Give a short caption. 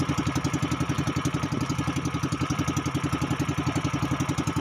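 Small fishing boat's engine running steadily at trolling speed as it pulls a lure, a constant drone with a fast, even firing beat.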